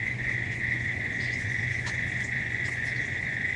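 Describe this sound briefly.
A steady, shrill chorus of calling insects holding one high pitch.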